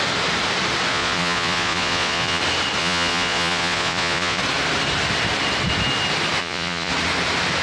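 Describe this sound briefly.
Steady, even rushing outdoor ambience, most likely road traffic heard from an open elevated platform.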